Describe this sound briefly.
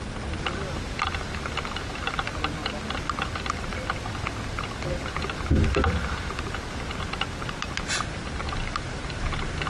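Light, irregular ticks of rain dripping and tapping close by.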